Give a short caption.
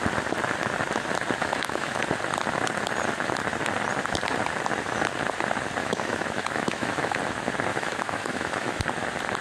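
Heavy rain pouring steadily onto woodland leaves and ground.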